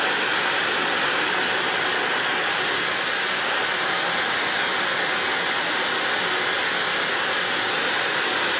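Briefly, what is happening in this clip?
Blow dryer blowing steadily as it dries a wet cat's fur after a bath.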